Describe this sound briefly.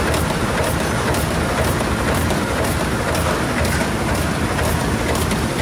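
Meccanotecnica Aster 180 automatic book-sewing machine running, a steady mechanical clatter with regular clicks repeating through it.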